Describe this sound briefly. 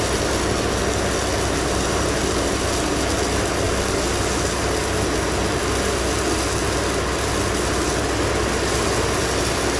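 Stone slinger truck running steadily, its conveyor throwing a continuous stream of 3/4-inch crushed stone onto a gravel trail.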